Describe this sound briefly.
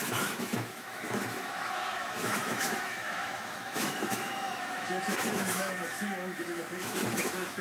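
French bulldog grunting and growling as it wrestles with a loose couch slipcover, with fabric rustling and scattered soft thumps. Television sports commentary runs underneath.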